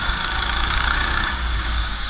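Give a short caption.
Go-kart engine running under the driver during a lap.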